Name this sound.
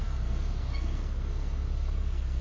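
truck engine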